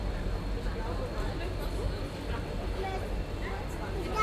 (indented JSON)
{
  "title": "cologne, breite strasse, duMont caree, eisladen - cologne, breite strasse, dumont caree, eisladen",
  "date": "2008-08-02 14:33:00",
  "description": "starker andrang am eisladen, nachmittags\nsoundmap nrw: social ambiences/ listen to the people - in & outdoor nearfield recordings",
  "latitude": "50.94",
  "longitude": "6.95",
  "altitude": "57",
  "timezone": "Europe/Berlin"
}